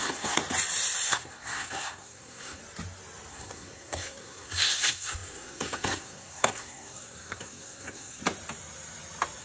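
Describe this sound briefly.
Plastic housing parts of a canister vacuum cleaner being handled and pulled apart: irregular clicks, knocks and scrapes of hard plastic.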